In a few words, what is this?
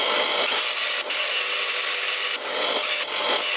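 bench grinder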